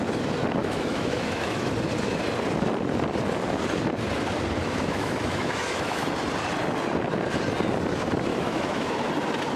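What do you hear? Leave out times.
Double-stack intermodal freight train's well cars passing at speed: a loud, steady rumble of steel wheels on the rails with scattered clacks, going on without a break.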